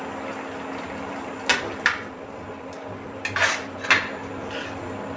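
Metal slotted spoon stirring bean curry in a non-stick kadai, clinking sharply against the pan several times from about one and a half seconds in, over a steady background hiss.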